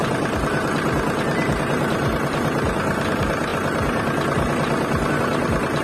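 Tractor engine idling with a steady, rhythmic low chug.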